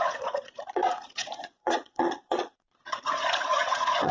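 Cornmeal (fubá) slurry poured from a metal bowl into a pot of boiling water, followed by a run of short clicks and knocks against the aluminium pot. After a brief gap comes the scrape and slosh of the polenta being stirred in the pot.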